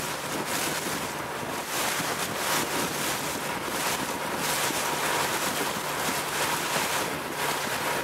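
Wind buffeting the microphone and water rushing past a moving boat, a gusty hiss that swells and eases, with a faint steady hum underneath.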